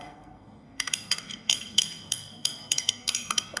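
A small glass dish clinking repeatedly as crumbled cheese is tapped and shaken out of it, sharp ringing clicks several times a second starting about a second in.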